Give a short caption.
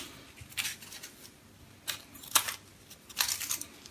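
Restored old steel scissors snipping through thin paper card again and again.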